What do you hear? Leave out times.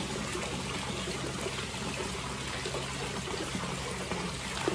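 Hot spring water pouring and splashing steadily into an onsen bath.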